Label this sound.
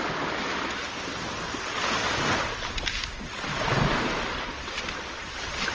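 lake waves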